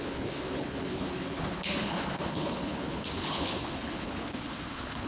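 Water dripping and trickling inside a damp rock tunnel: a steady hiss of running water scattered with sharp drips.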